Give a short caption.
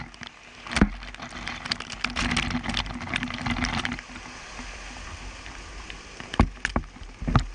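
Whitewater rushing and splashing right over a half-submerged action camera, with sharp knocks of water slapping the housing.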